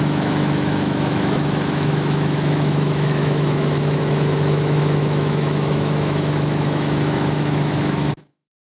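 Tow boat's engine running steadily at towing speed, a constant drone over the rush of water and wind. The sound cuts off suddenly about eight seconds in, leaving silence.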